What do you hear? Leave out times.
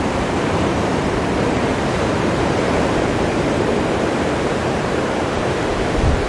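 Wind buffeting an unshielded camera microphone over the steady wash of surf breaking on a sandy beach.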